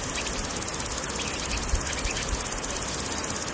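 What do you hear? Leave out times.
Outdoor nature ambience: a steady hiss with a high insect drone and faint scattered chirps, broken by a few soft low thumps.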